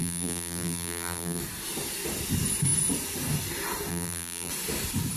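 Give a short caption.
Automatic folding-mask production machine with exhalation-valve welding running continuously.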